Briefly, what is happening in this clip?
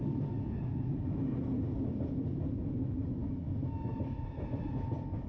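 Long-distance Indian sleeper train running, a steady rumble of the carriage and wheels on the rails heard at an open carriage door.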